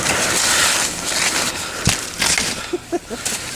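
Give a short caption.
Skis hissing through deep powder snow.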